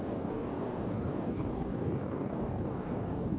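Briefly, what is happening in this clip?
Steady rush of wind buffeting a wrist-mounted camera's microphone during a tandem descent under an open parachute.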